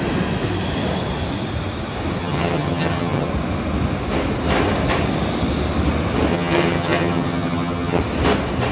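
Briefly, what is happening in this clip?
Badner Bahn light-rail train passing through an underground tram station, its running gear rumbling steadily.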